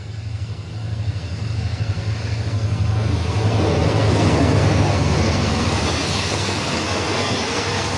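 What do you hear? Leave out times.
Diesel-hauled passenger train running through the station without stopping.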